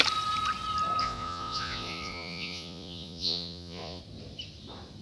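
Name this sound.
water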